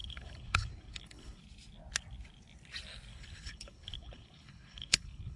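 Scattered clicks and knocks of fishing gear being handled in a plastic kayak, three sharper clicks standing out, over a low steady rumble.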